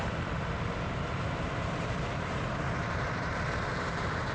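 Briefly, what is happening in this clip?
Tractor-driven stationary thresher running during chickpea threshing: a steady, continuous mechanical drone of the tractor engine and the spinning thresher.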